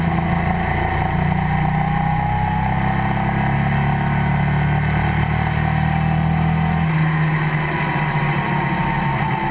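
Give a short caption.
Legends race car's motorcycle-derived engine heard from inside the cockpit, running continuously at speed, with its pitch slowly rising and falling through the laps, over road and wind noise.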